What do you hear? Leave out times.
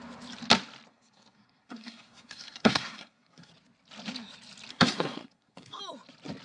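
Large plastic milk bottle partly filled with water being flipped and landing on a concrete floor.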